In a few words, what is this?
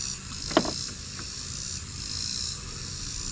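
insects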